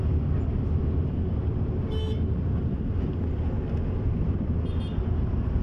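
Steady low rumble of a moving road vehicle's engine and road noise, heard from inside the vehicle, with three brief high horn toots from traffic, about two and a half seconds apart.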